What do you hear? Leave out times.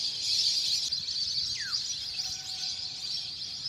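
A dense, steady high-pitched chorus from a large flock of migratory birds calling as they circle overhead.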